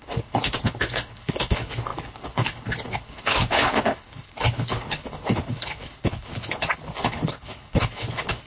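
Steel motorcycle roller chain clinking and rattling as it is shifted link by link through the jaws of a bench vise, where the links are being crimped to close up their play. There is a louder metallic knock about three and a half seconds in.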